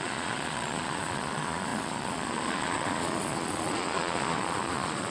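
A car passing on the street, its tyre and engine noise rising over a steady background hiss and peaking about four seconds in before fading.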